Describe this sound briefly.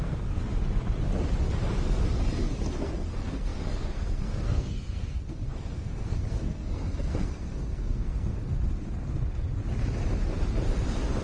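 Wind buffeting an action camera's microphone as a toboggan slides fast down a packed-snow track, with the runners scraping over the snow. The rush surges up and down as the sled speeds along.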